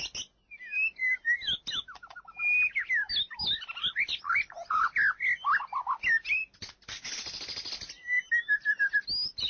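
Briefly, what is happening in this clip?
White-rumped shama singing: a run of varied, rich whistled phrases that slide up and down in pitch, separated by short pauses, with sharp clicks mixed in.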